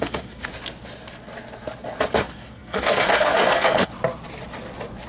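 A small old cardboard box being opened by hand: light scrapes and taps, then about a second of dense scraping and clicking some two and a half seconds in as the telescoping lid is worked off.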